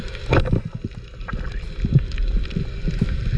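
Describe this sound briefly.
Underwater sound picked up by a diving camera: a low churning rumble of water movement.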